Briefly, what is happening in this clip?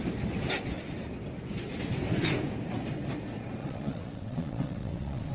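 Open-top freight wagons of a goods train rolling past close by: a steady heavy rumble of wheels on rail, with a couple of sharper clacks as wheels cross the rail joints.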